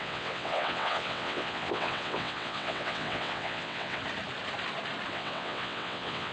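Steady hiss of running water from a nearby stream or falls, with a brief clatter of knocks about half a second in.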